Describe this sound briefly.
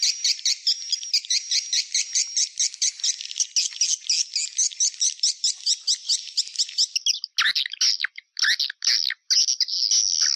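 Swiftlet lure call: edible-nest swiftlets twittering in high chirps, the call played to draw swiftlets into a nest house.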